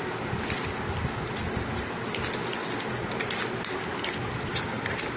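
Paper leaflet and plastic packaging crinkling and rustling as they are handled, a run of short, sharp crackles over a steady background hiss.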